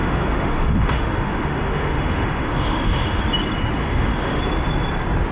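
City street traffic noise at an intersection: a steady rumble of passing vehicles, with a short knock about half a second in.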